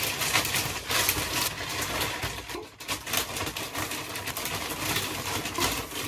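Plastic compression storage bag crinkling and rustling as it is handled, a dense run of quick crackles.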